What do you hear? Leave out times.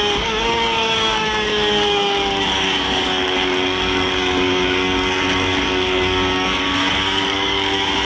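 2005 Yamaha R6's 600 cc inline-four engine at racing speed.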